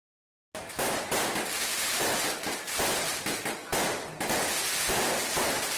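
Fireworks going off in quick succession, starting about half a second in: shells shot up on trails and bursting into sparks, making a loud, dense, continuous crackle of bangs.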